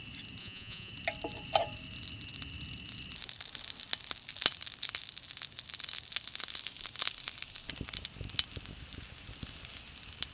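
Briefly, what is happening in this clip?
Butter and croissant dough sizzling and crackling in a hot waffle iron.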